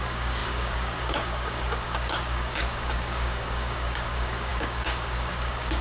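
Hex key turning small 4-40 socket head cap screws into a heat sink, giving about seven scattered light metallic clicks and ticks, the sharpest about four and a half seconds in, over a faint low hum.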